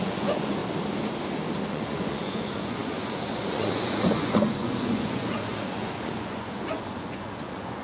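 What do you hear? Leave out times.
Electric commuter train of Seoul Subway Line 4 running on the track.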